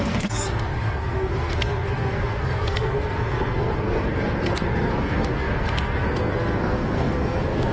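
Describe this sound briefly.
Wind rushing over a bike-mounted action camera's microphone as it rides along the road, with cars passing in the traffic lane.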